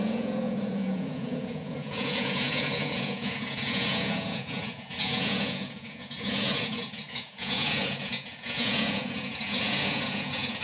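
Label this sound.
car engine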